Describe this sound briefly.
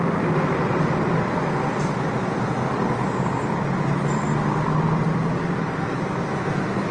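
Dense city traffic on a multi-lane avenue: a continuous wash of engines and tyres.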